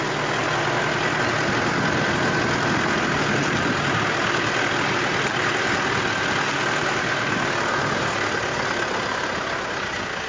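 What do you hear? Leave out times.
A vehicle's engine running steadily while driving slowly.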